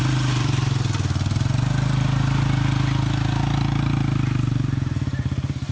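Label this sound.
vehicle engine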